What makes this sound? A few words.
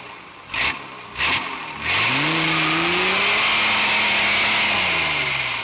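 diesel engine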